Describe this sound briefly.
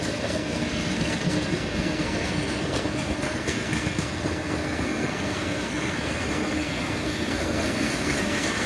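Freight train cars rolling past close by.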